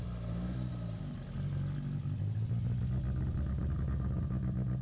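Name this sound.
car engine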